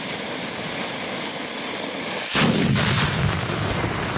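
Homemade potassium nitrate–sugar rocket motor hissing steadily as it burns. About two and a half seconds in, its casing bursts in a single loud explosion, and a low rumble trails off over the next second or so.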